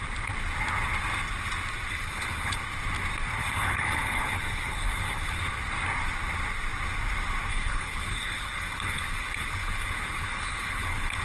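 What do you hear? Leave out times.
Steady rushing of wind and road noise on a road bicycle ridden in a bunch, picked up by a camera riding with the bike, with a few short sharp clicks.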